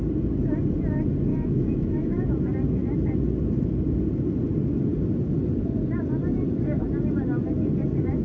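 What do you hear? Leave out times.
Steady jet-airliner cabin noise, a loud low roar of engines and airflow heard from a window seat. Faint, unintelligible voices come and go beneath it.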